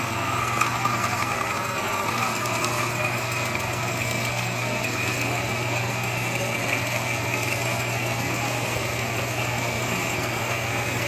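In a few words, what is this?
band saw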